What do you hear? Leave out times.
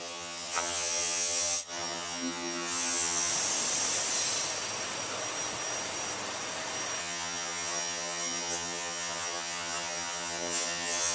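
Vacuum pump drawing the air out from between two PVC sheets to shrink-wrap a performer: a steady rushing drone with a thin high whine.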